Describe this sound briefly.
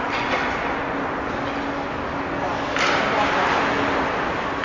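Ice hockey play heard through the rink glass: skate blades scraping the ice and a few sharp stick-and-puck cracks, over a steady low hum.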